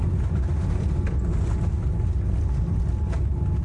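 Steady low rumble of a moving vehicle heard from inside its cabin, with a couple of faint clicks.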